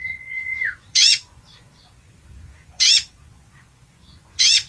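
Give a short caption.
Male purple-throated sunbird (kolibri ninja) calling over and over.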